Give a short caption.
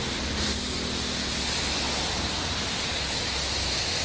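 Street traffic noise by a wet road, with cars and a Toei Arakawa Line tram going by, and heavy wind noise on the microphone.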